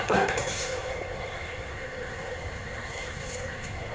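A single short click just after the start, then faint steady background noise with a thin, steady high hum.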